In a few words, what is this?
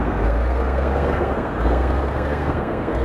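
bulldozer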